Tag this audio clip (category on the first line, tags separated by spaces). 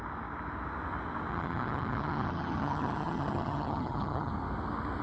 Sound effects > Vehicles
engine vehicle car